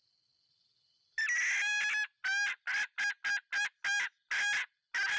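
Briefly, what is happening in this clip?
An F1 (first-generation hybrid) junglefowl hen cackling, a call used to lure junglefowl cocks.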